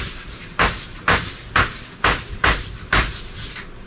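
A pen knocking on the writing surface as it writes: about eight sharp, irregular taps, roughly two a second, stopping a little before the end.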